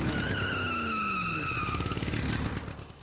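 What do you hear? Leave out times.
Racing car engines revving hard and sweeping past in waves, the sound rising and falling as each pass comes and goes, with a few brief tyre squeals.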